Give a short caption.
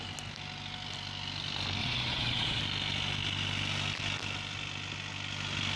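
Diesel engine of a forestry machine with a timber-loading crane running steadily, growing louder as it comes closer, with a whine above the engine hum.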